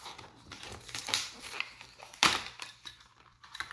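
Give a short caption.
Hands handling stiff clear plastic blister packaging and a plastic display case of diecast toy cars: plastic crackling and rustling with many sharp clicks.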